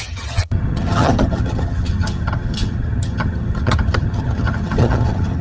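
Steady low refrigerator hum that starts suddenly under a second in, with scattered light clicks and taps as plastic ketchup bottles on the shelf are handled.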